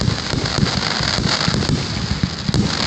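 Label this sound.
fireworks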